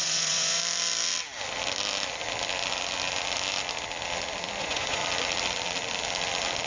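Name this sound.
model engine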